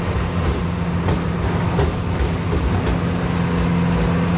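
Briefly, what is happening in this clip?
TIM three-row trailed sugar beet harvester and its tractor running while lifting beet: a loud, steady mechanical din of engine and lifting and cleaning gear, with many short knocks.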